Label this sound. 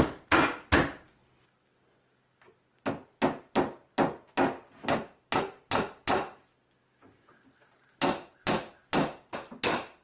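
hammer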